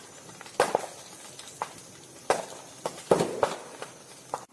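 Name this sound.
bamboo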